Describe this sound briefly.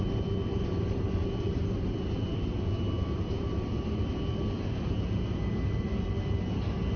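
Foundry green-sand handling machinery running: a loud, steady drone of electric motors and rotating equipment with a constant high whine over a dense rumble.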